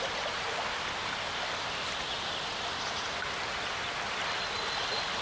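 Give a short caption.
Small lake waves lapping softly at the shore, a steady patter of little splashes. Faint short bird chirps come through a few times.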